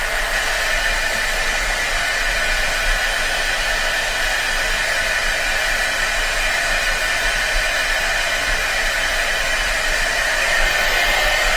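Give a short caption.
Handheld craft heat tool (embossing heat gun) blowing steadily, a whirring blast of air with a faint steady whine, drying damp dyed rayon seam binding.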